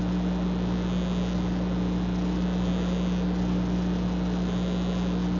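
Room tone of a large chamber held in silence: a steady electrical hum with faint hiss, and a faint higher hiss that swells about every two seconds.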